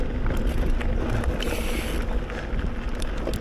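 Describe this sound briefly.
Specialized Camber full-suspension mountain bike on 650b wheels ridden along a dirt singletrack: steady tyre noise on the dirt and wind on the microphone, with many small rattling clicks from the bike.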